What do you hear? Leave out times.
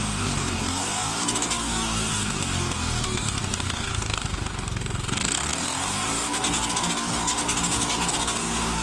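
Linhai 500cc four-stroke ATV engine running and revved up and down several times, with steadier running between the blips.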